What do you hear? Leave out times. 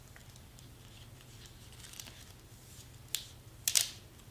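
Stiff clear acetate sheet crinkling and crackling under the hands as it is pressed and smoothed down onto the taped foam letter.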